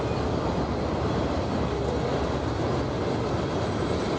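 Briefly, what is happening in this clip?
A freight train's cars rolling past at speed: a steady rumble with wheels clicking over the rail joints.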